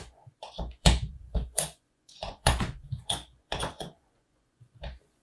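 Small irregular clicks and knocks of hands handling the telescope camera rotator's brass drive wheel and housing: a quick, uneven run of taps that thins out near the end.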